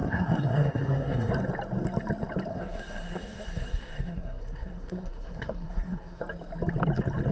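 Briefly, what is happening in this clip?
A scuba diver breathing through a regulator underwater.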